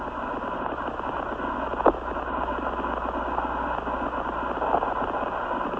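Steady radio static hiss on the Apollo 11 space-to-ground voice link between transmissions, with a single click about two seconds in.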